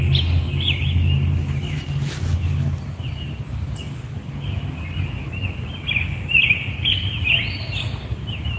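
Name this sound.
bird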